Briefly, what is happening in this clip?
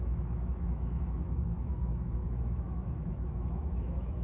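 Steady low hum of a hall's air-conditioning or ventilation, with no other distinct events.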